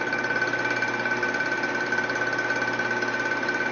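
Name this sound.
milling machine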